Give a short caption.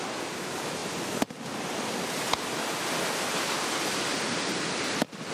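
Aerial fireworks shells bursting with sharp bangs at irregular intervals, about a dozen in all, over a steady rushing of ocean surf and wind. The overall level dips briefly after each bang.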